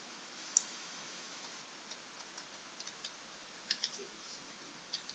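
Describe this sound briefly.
Scattered keystrokes and clicks on a computer keyboard, irregularly spaced, over a steady background hiss.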